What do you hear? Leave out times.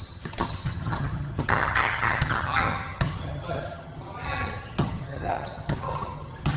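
Basketball bouncing repeatedly on a hard court, with players' voices calling out during play.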